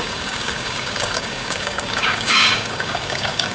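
Water collected in a diesel fuel water separator draining through its drain tube into a plastic bottle, a steady trickle with small crackles. One short, louder noise comes about halfway through.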